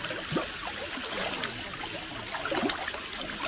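Running water trickling steadily, with a short, louder sound near the end.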